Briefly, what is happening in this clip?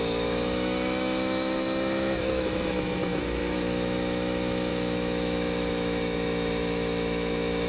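Yamaha R1 motorcycle's inline-four engine running steadily at low revs on a slow lap at around 100 km/h, easing down in speed.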